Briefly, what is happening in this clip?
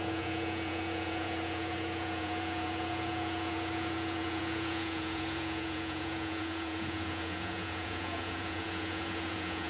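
Tormach PCNC 1100 CNC mill running its spindle with a steady whine.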